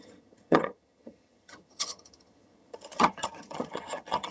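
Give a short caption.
Hand tools being put down and handled on a wooden workbench.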